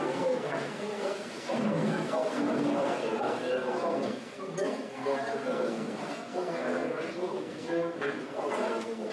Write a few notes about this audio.
Vestdijk Eindhoven, wokrestaurant Easy Wok & G, people talk, eat and sizzling wok sounds